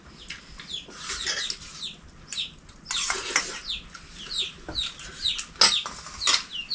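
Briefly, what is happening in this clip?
Chickens clucking and cheeping, many short high calls following one another in quick succession.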